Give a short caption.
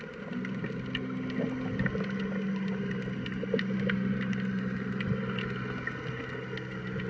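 Underwater sound.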